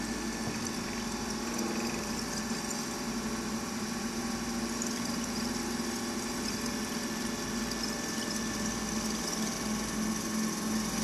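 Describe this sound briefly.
Dictaphone Standard cylinder shaving machine running steadily while its cutter shaves a full-size wax dictation cylinder on the turning mandrel. It makes a steady, quiet hum with a fine hiss above it, purring smoothly on newly replaced belts.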